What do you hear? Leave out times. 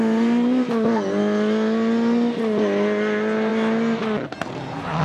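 Rally cars' engines revving hard as they run past one after another. The engine note climbs and drops again and again through gear changes and lifts, with short breaks and cracks between gears.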